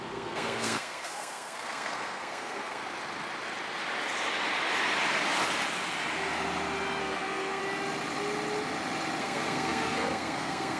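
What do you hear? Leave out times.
Heavy diesel truck running by the road with passing traffic, a steady engine drone throughout.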